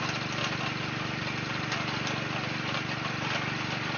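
Engine of a motorised well-drilling rig running steadily at a constant speed while it drives the drill, with a few light clicks.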